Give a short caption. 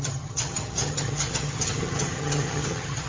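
A vehicle engine passing close by.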